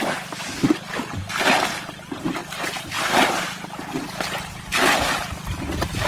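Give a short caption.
Muddy water being bailed out of a shallow ditch with a plastic bucket.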